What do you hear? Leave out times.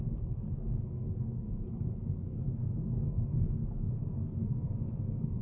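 Steady low rumble of road and engine noise inside a car cruising at about 28 mph, picked up by the windscreen dashcam's microphone.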